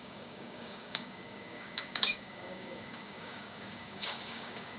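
Steady, very high-pitched sine-wave test tone from a sound-card signal generator, playing aloud as it feeds the oscilloscope. It starts suddenly about a second in, after near silence, with a few faint clicks shortly after.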